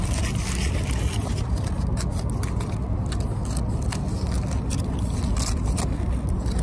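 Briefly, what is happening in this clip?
Aluminium foil and a paper wrapper crinkling and rustling as a burrito is handled and eaten, many short crackles over a steady low rumble in a car cabin.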